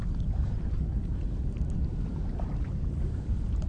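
Steady low rumble of wind on the microphone and shallow seawater lapping around a wading angler, with a few faint ticks.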